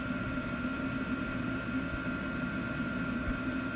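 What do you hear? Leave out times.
Chinese diesel air heater running at its maximum heat setting together with an inline duct fan: a steady whirring rush with a constant high whine.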